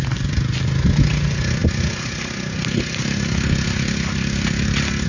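A vehicle engine running steadily with a low hum, with a few short sharp clicks and knocks over it.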